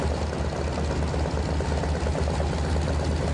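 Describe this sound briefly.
Junkers Ju 52 trimotor's radial piston engines running in flight.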